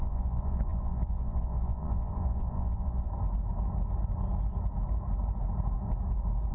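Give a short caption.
Steady wind rush and road rumble on the microphone of a camera riding along on a moving bicycle, deepest at the low end and unbroken throughout.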